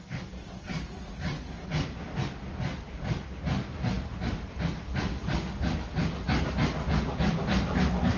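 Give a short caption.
Steam locomotive working hard.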